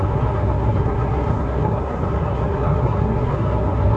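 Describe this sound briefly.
An engine idling steadily, a constant even drone with no revving, with faint voices and the odd clank of work in the background.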